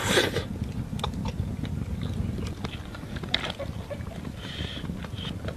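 A person blows once on hot spit-roasted rabbit, a short breathy hiss, then bites into the meat and chews with small crunching clicks.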